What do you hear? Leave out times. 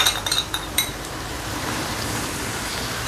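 Metal spoon clinking against a ceramic bowl as a sauce mixture is scraped out into a wok.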